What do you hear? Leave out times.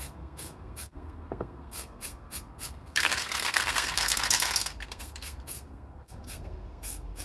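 Aerosol can of heat-resistant epoxy paint spraying: a faint hiss.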